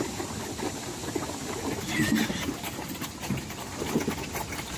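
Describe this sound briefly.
A group of black pigs and piglets feeding at wooden troughs: rapid, continuous chomping and slurping, with a few louder short grunts.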